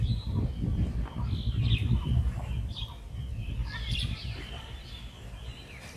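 Small birds chirping in short, scattered high calls over a steady low rumble.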